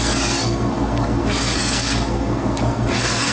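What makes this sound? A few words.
power drill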